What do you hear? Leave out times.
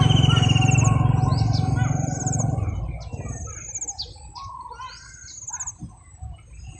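Several birds calling in the open.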